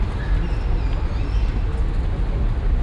Löhrrondell, square, Koblenz, Deutschland - Löhrrondell 2
Binaural recording of the square. Second of several recordings to describe the square acoustically. Here is a dialogue between some people audible, someone tries to sell something.
Koblenz, Germany, May 2017